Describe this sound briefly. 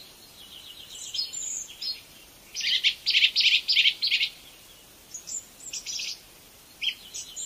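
Wild birds calling throughout, a busy mix of high chirps, quick down-sweeping whistles and rapid trills in clusters separated by short pauses.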